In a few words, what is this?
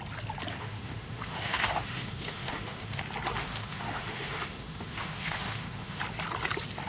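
water splashing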